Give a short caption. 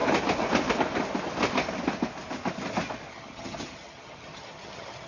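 GM G22CU diesel-electric locomotive passing with a low engine rumble.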